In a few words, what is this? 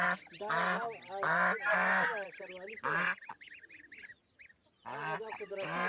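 goose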